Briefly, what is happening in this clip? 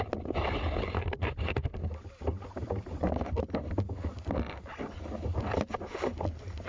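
Shallow water sloshing and splashing as people wade through a creek, with many sharp knocks and clicks throughout.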